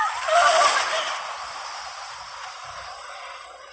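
A rushing, wind-like whoosh that swells to its peak about a second in and then slowly fades away, with a few short high-pitched cries at the very start.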